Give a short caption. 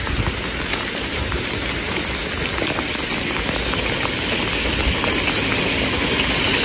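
Steady rain falling on wet pavement and puddles.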